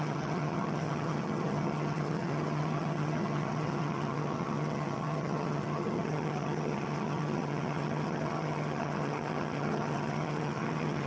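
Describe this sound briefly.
Electric grinding mill running steadily as it grinds mole paste, a constant motor hum with grinding noise.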